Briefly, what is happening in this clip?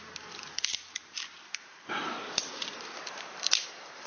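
Firewood being prepared for a small wood stove: a few sharp cracks of dry twigs breaking.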